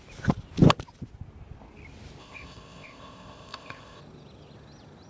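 Golf pitching wedge shot: two sharp strikes about a third of a second apart, near the start, the second the louder. Faint bird chirps follow.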